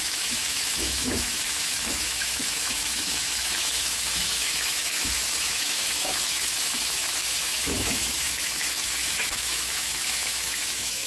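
Whole crawfish frying in oil in a nonstick pan: a steady sizzle with scattered pops as they are stirred with a plastic spatula.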